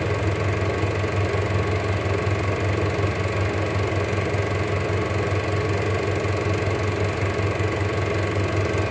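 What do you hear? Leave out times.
Cine film projector running: a steady mechanical whirr with a strong low hum that does not change.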